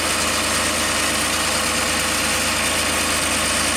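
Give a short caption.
Diesel engine of a John Deere 7530 tractor, a six-cylinder, running steadily while the tractor sits stuck deep in mud with a plough behind it.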